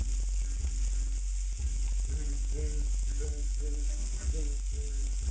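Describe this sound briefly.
Chicken leg quarters sizzling steadily as they brown in oil in a skillet.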